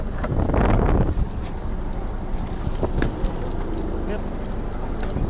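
Wind rumbling on the microphone, with a louder burst about half a second in and a couple of sharp knocks a little past the middle.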